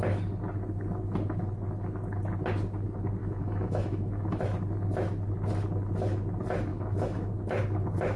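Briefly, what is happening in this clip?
Knife chopping gherkins on a wooden cutting board.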